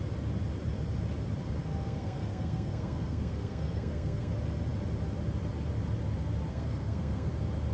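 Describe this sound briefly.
Light aircraft's engine and propeller droning steadily in cruise, heard from inside the cabin.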